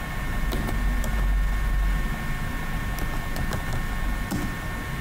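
A few faint, scattered computer keyboard keystrokes, about six separate clicks, over a low steady hum.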